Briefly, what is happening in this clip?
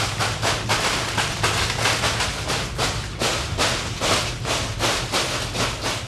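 A pile of gold-wrapped fortune cookies crinkling and rattling as hands scoop and push them together.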